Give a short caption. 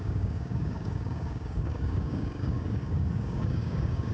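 Motorcycle engine running steadily under load as the bike is ridden uphill over rough off-road ground.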